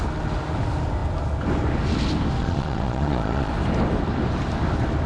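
Small fishing boat's motor running steadily while trolling, with wind buffeting the microphone.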